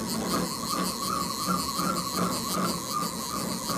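Lathe-mill combo machine running: a steady mechanical whine over a low hum, warbling regularly about three times a second.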